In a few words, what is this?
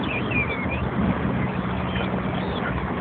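outdoor ambience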